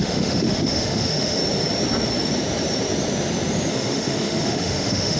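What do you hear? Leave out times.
Low, gusty rumble of wind buffeting the microphone, with a thin steady high-pitched whine over it.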